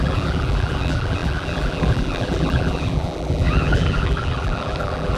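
Wind buffeting the microphone over surf, a loud, continuous rumble. Under it a spinning reel is being cranked in on a hooked kingfish, a faint steady whir that gets clearer about two-thirds of the way through.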